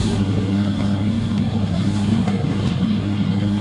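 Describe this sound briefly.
Pickup truck engine idling, a steady low hum heard inside the cab.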